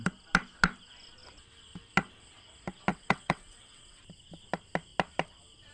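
Cleaver chopping small fish on a concrete block: a dozen or so sharp chops in irregular clusters. Insects chirp steadily underneath.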